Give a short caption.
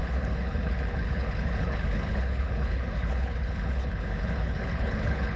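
Harley-Davidson Road Glide's V-twin engine running steadily at highway cruising speed, mixed with wind and tyre noise on the pavement.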